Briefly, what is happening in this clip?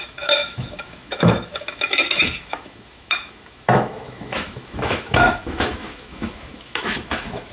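A large slotted spoon knocking and scraping against a mixing bowl as thick cake batter is scooped out and dropped into a slow cooker, in irregular clinks and scrapes.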